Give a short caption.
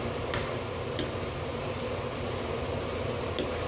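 Kitchen range hood fan running with a steady hum over tteokbokki simmering in a frying pan.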